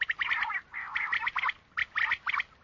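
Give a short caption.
Quail calling in rapid trains of short, repeated notes with brief pauses between bursts, played as a lure call to draw in male quail.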